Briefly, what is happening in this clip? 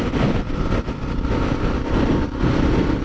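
Dirt bike engine running under way over a rough, rutted dirt track, its revs rising and falling as the rider works the throttle.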